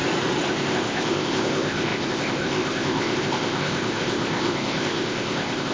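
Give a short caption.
Boeing B-17 Flying Fortress's Wright R-1820 Cyclone nine-cylinder radial engines running steadily on the ground with propellers turning. The sound is a loud, even drone that holds the same pitch and level throughout.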